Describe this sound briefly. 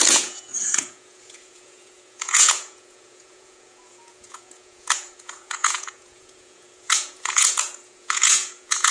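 Plastic clicking and clacking of a Pyraminx puzzle being twisted by hand, in short irregular bursts of turns with pauses between them.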